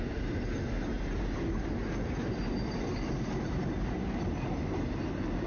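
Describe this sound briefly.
CSX intermodal freight train's container cars rolling past at close range: a steady, loud, heavy rumble with wheels clacking over the rail joints.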